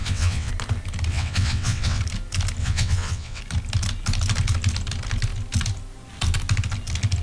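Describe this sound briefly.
Typing on a computer keyboard.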